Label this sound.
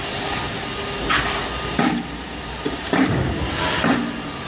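construction site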